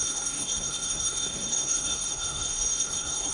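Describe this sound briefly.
Altar bell ringing continuously at the elevation of the consecrated host.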